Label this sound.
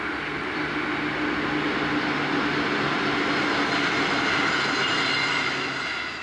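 vehicle engine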